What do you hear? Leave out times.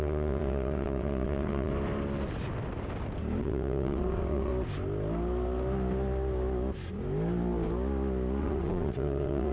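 Side-by-side UTV engines revving hard, their pitch climbing and dropping again and again as the machines accelerate and shift. The first part is heard from inside the cab. After a cut, the rest is heard from the hillside as UTVs race up a dirt hill climb.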